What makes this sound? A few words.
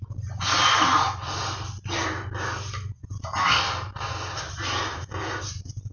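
breathing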